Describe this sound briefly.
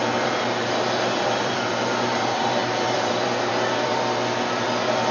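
Steady blower-like whir of sawmill shop machinery running, with the band sawmill and its dust-collection system going and a faint steady hum underneath.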